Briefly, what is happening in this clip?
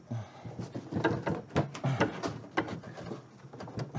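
Window glass and hardware being worked by hand inside a VW Beetle door shell: irregular knocks, clicks and scrapes of glass and metal against the sheet-steel door as the glass is fitted into its track.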